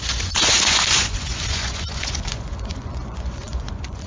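Rustling and crackling of dry leaves and twigs: one loud burst about half a second in, lasting under a second, then a few faint crackles and quiet rustle.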